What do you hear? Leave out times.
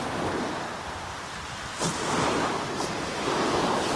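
Surf breaking and washing back on a shingle beach, rising and fading in slow swells.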